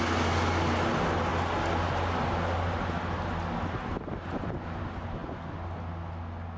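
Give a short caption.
Diesel-hauled train passing.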